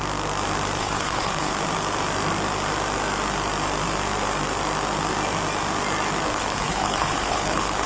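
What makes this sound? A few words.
mains hum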